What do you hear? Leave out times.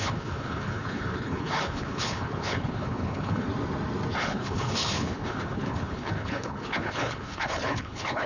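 1895 Hornsby-Akroyd paraffin-burning oil engine being turned over and started by its flywheel.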